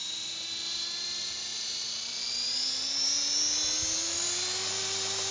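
A 450-size electric RC helicopter spooling up on the ground: a motor-and-rotor whine that rises steadily in pitch and levels off near the end as the rotor reaches flying speed before takeoff.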